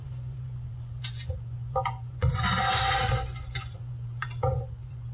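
A steel Chinese vegetable cleaver (Winco KC-401) scraping flat across a wooden cutting board, scooping up chopped broccoli. There is one long scrape about two and a half seconds in, with a few light taps of the blade and pieces before and after it.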